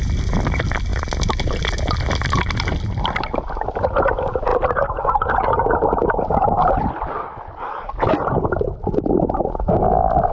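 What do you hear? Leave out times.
Underwater sound heard by a camera during a breath-hold dive.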